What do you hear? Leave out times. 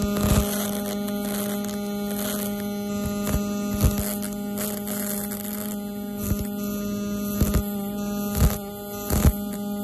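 MIG/MAG welding arc laying a weld pass on steel: a steady buzzing hum with frequent short, sharp crackles.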